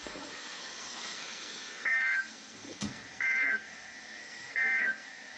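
Midland weather radio sending three short bursts of warbling two-tone data about a second apart over a low static hiss. These are the SAME end-of-message bursts that close an Emergency Alert System weather warning. There is a single click between the first and second burst.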